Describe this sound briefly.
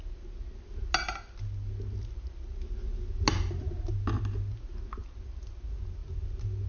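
Metal spoon clinking against a saucepan and a ceramic bowl while ladling meatballs and broth.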